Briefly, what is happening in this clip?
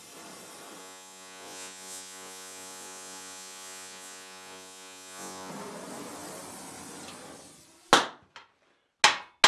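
Oxy-fuel torch flame hissing steadily while it heats a steel tenon end.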